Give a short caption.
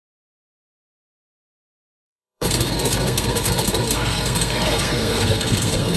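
Hoverboard hub motor spun by exercise-bike pedals to about 1000 rpm with no load, running fast with a steady, loud mechanical noise, described as screaming; the motor is on the way out.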